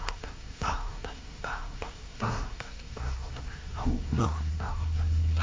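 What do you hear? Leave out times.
A man whispering in a quiet, rhythmic pattern of short breathy bursts, with no clear words.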